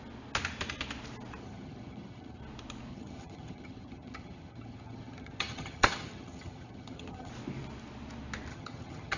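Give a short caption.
Computer keyboard keys being typed in short, irregular runs: scattered faint key clicks with pauses between them as text is entered into form fields.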